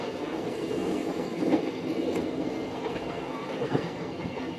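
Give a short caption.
Passenger train running on the rails at about 70 km/h, heard from inside the cab: a steady rumble of wheels on track with irregular clacks.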